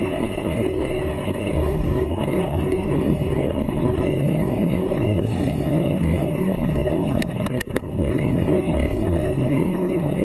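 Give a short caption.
Wind rushing over a camera mounted on a road bike riding at speed in a race.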